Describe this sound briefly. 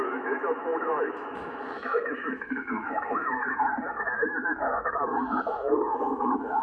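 Yaesu FT-710 HF transceiver's receiver audio as the VFO is tuned across the 40-metre band in LSB: narrow, tinny single-sideband voices slide up and down in pitch as each station is tuned through, on a band crowded with stations packed close together.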